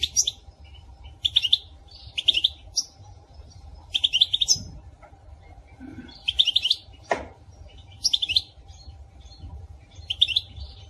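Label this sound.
goldfinch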